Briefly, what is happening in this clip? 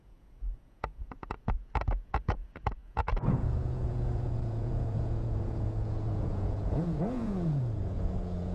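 A run of sharp clicks and knocks.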